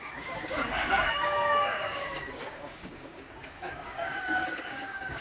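A rooster crowing once, a call of about two seconds starting about half a second in, with a fainter call a little later.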